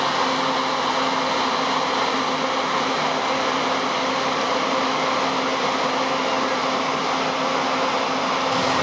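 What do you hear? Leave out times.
Steady loud rushing din of a moored patrol ship's machinery.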